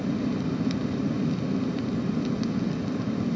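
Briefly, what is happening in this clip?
Steady hiss with scattered faint clicks and crackles: surface noise of an old record in the silent gap between tracks.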